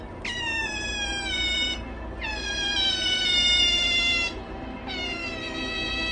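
Pet otter squealing: four long, high-pitched calls in a row, each starting abruptly and sliding slightly down in pitch.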